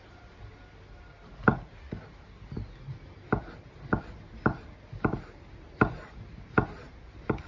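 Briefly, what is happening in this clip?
A chef's knife slicing button mushrooms on a wooden cutting board.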